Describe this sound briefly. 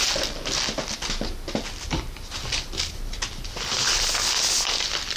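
Nylon camping gear rustling and crinkling as it is handled.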